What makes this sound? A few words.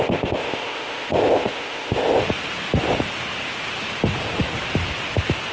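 phone handling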